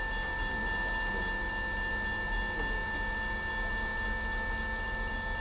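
Railroad crossing warning bell ringing faintly and steadily at a fixed pitch, the crossing activated for an approaching train as its gates come down.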